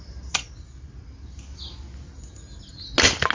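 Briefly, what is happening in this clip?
Hatchet chopping kindling on a wooden chopping block.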